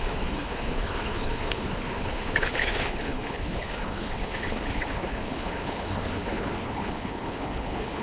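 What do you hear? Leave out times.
Steady, high-pitched chorus of summer cicadas, with a low rumble beneath it.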